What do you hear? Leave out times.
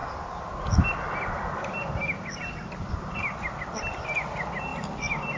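Small birds chirping in a quick run of short, falling notes over a steady outdoor background hiss.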